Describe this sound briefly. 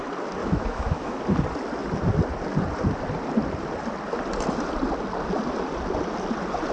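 Shallow mountain river running over stones, with wind buffeting the microphone in uneven low gusts.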